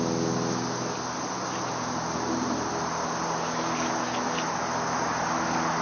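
Steady chirring of insects in woodland, with a few faint clicks about four seconds in as paracord is handled.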